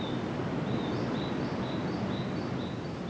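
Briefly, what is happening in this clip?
Outdoor ambience: a steady noisy hiss.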